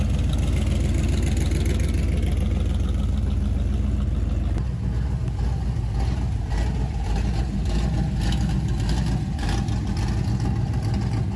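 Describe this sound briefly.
Classic car engines running as the cars drive slowly past, a steady deep rumble.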